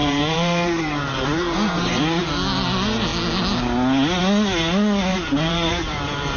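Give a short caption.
KTM motocross bike engine heard on board, revving up and down over and over, its pitch climbing and falling with throttle and gear changes, with short drops where the throttle is rolled off.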